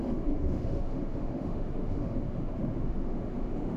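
Steady rumble and rattle inside a Berlin U-Bahn A3L71 train.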